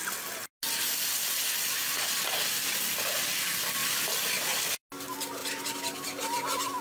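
Thick chili-and-garlic sauce sizzling and frying in a wok while a metal ladle stirs it. The sizzle cuts off abruptly twice and is loudest between the cuts. In the last few seconds it is quieter, with a faint wavering tone and a low steady hum under it.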